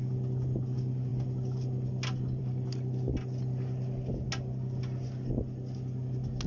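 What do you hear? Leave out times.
A motor yacht's engines running steadily, a low even hum.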